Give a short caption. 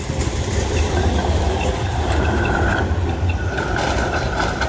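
A Siemens Combino tram passing close by on street track.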